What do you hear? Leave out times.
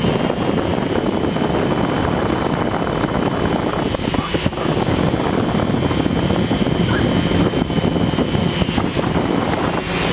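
Multirotor drone's electric motors and propellers whining steadily, heard from the camera on board, with wind buffeting the microphone.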